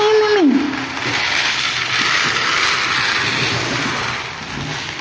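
Dry cat kibble pouring from a plastic bag and rattling onto a plastic feeding tray, then kittens crunching it. A long steady tone drops in pitch and stops under a second in, and a similar tone starts again near the end.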